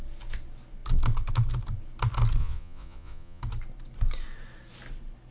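Typing on a computer keyboard: a few irregular runs of quick keystroke clicks, stopping about four seconds in.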